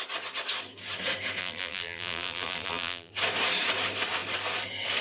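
Hands scrubbing shampoo lather through wet hair: a rough rubbing of many quick strokes, with a short pause about three seconds in.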